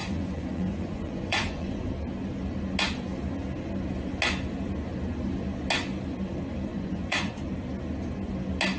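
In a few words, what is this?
metronome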